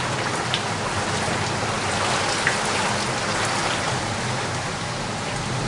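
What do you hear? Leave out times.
Steady rain falling.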